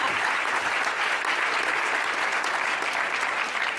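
Audience applauding, a dense steady clapping that begins to tail off near the end.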